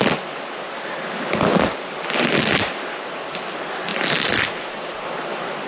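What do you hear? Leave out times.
Hands tearing up a mat of moss and lichen and scraping at the soil beneath, in about seven short rustling, crunching scrapes at irregular intervals, as in digging by hand.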